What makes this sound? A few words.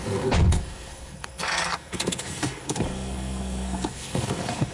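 car door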